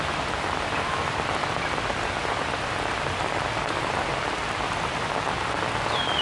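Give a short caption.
Steady rain falling on rock and grass, many small drops ticking through an even hiss.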